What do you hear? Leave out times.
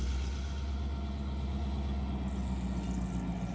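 Union Pacific diesel locomotive passing close by.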